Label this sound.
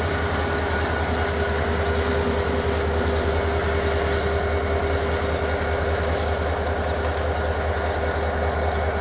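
diesel locomotive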